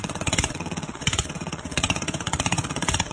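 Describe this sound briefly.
1965 Cub Cadet 100's Kohler 8 hp single-cylinder engine running after years of sitting.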